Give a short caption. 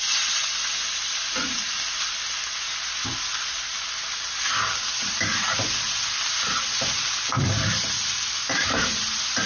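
Fried rice sizzling in a hot wok.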